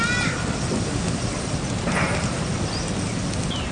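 Livestock bleating: one quavering bleat ending about half a second in and a shorter one about two seconds in, over a low steady rumble.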